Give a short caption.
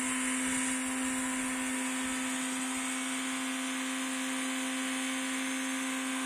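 Small electric spice grinder running steadily with its lid held down, grinding dried coriander seeds coarse. The motor holds one even pitch throughout.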